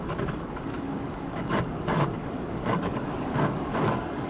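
Steady road and wind noise inside a police patrol car driving at well over 100 mph.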